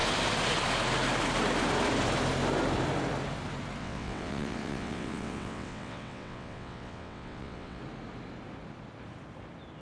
BG SaSc Truck Trailer Passes Speed Pass Passing Berlin
Truck Trailer Passes Speed Pass Passing Berlin.
Berlin, Pass, Passes, Passing, Speed, Trailer, Truck